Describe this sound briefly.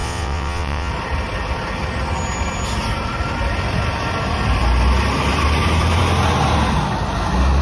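Metro light-rail trains rolling through a street-level railroad crossing while the crossing's warning bells ring steadily.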